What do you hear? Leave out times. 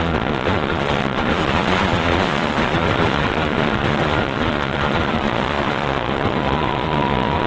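Loud wind rush on the microphone of a camera riding on a flying radio-controlled model plane, over the whine of the plane's motor and propeller.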